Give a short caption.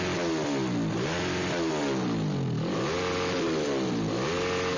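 Yamaha Jupiter Z1 single-cylinder four-stroke engine running bare on a test stand with an open bellmouth intake, blipped by hand at the throttle body over and over.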